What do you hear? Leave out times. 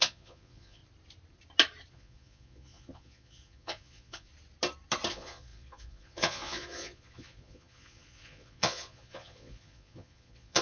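Metal ladle clinking and scraping against a stainless steel pot as stew is dished out onto plates, in irregular knocks and clinks with brief ringing.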